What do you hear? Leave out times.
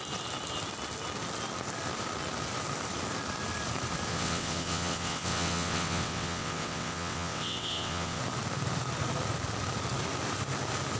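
Heavy rain pouring down on a street as steady noise, with traffic engines passing on the wet road.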